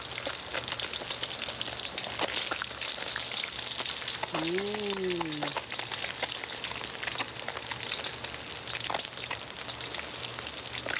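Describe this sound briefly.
Breaded sand dabs deep-frying in hot oil in a steel wok: a dense, steady sizzle and crackle.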